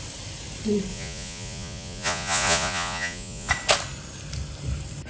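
Steel slotted skimmer clinking against the frying pan several times, a few sharp clinks between about two and three and a half seconds in, over a faint steady hiss of frying oil.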